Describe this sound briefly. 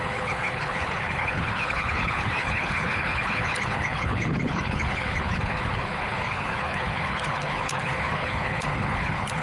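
Distant rumble of a Boeing 747-436's four jet engines as the airliner rolls out on the runway after landing.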